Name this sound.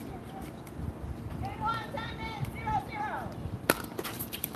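voices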